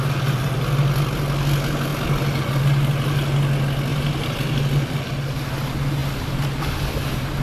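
Cigarette Racing AMG-edition offshore powerboat's engines running at a slow cruise: a steady low drone, with the wash of water along the hull.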